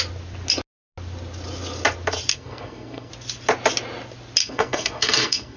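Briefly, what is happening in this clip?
Heritage Rough Rider .22 single-action revolver being loaded and unloaded: sharp metallic clicks and clinks of the gun's action and cartridges.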